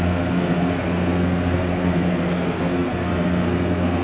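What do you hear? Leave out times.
Fan running steadily: an even rush of air with a steady low hum beneath it.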